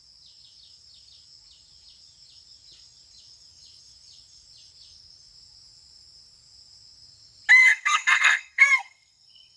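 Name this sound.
rooster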